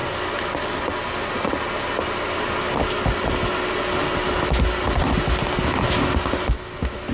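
Scattered light taps and knocks over a steady low hum, with a quick cluster of taps about four and a half seconds in.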